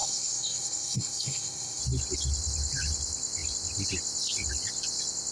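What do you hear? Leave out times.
Children's bare feet and bodies knocking on a plastic play-gym and slide: a few dull thumps.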